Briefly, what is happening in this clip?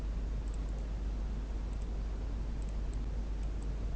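Computer mouse clicking now and then, a dozen or so short, light clicks, over a steady low hum.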